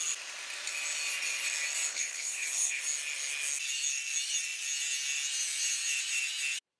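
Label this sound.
grinder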